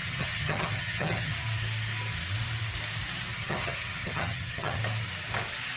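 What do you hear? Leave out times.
Sliced vegetables sizzling in a hot oiled skillet, stirred with a silicone spatula, with several short scrapes of the spatula across the pan over a low steady hum.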